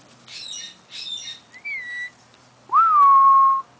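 White-bellied caique calling: two short raspy squawks, then a brief whistle, and about three seconds in a loud whistle that swoops up and settles on one steady note for nearly a second.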